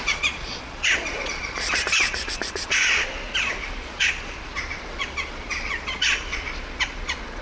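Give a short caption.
Crows cawing again and again, with many short sharp clicks and crunches scattered among the calls.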